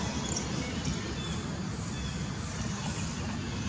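Steady outdoor background noise: a low rumble with an even hiss over it and a few faint short chirps.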